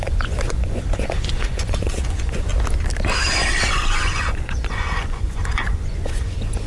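Feeder-fishing rod and reel in use while casting bait out. A hiss of about a second comes from the tackle around three seconds in, among scattered clicks and a sharper click near the end, over a steady low rumble.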